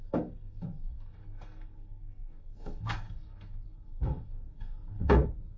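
Kitchen cupboard doors and the things inside being handled: a string of about five separate knocks and clunks, the loudest about four and a half seconds in.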